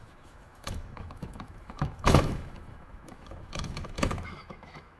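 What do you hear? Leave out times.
Scattered knocks and thunks of metal parts being handled.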